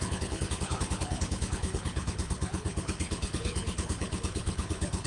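Inboard engine of a wooden river passenger boat running steadily under way, a loud, fast, even chugging of about nine beats a second.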